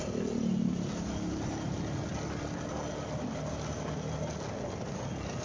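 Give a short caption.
Motorcycle riding at moderate speed in traffic: a steady mix of engine and road noise.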